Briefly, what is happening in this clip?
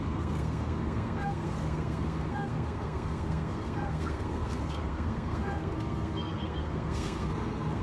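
Steady low machine hum of store ambience.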